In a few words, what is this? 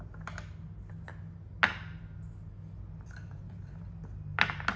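wooden balls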